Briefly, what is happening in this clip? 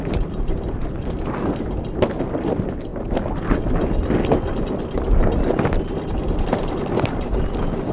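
Sailboat deck gear working during anchoring under sail.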